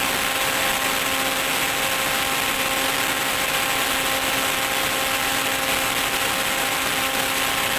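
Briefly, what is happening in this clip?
Steady electrical hum over hiss, its flat buzzy tone never changing in pitch or level: noise on the FPV video link's recorded audio rather than the multirotor's motors.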